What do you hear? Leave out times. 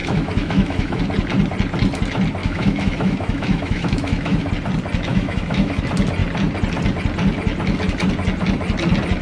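Small Morris vertical steam engine running on compressed air, with a fast, even beat of exhaust puffs and knocks from its crank and valve gear.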